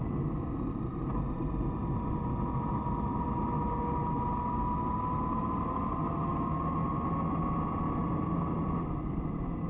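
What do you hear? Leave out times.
A motor vehicle driving: steady engine and road rumble.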